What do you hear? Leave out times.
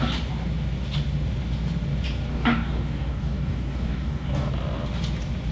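Handling noise at a lectern: scattered light clicks and knocks.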